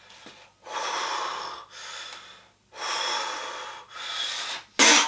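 A man taking two slow, deep breaths, each a long loud rush of air followed by a softer one. Near the end, a sudden loud rush of noise.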